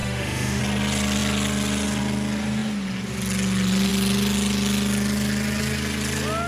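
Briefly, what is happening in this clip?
A 1,500-horsepower monster truck engine running hard as the truck drives, its pitch rising and falling with the throttle.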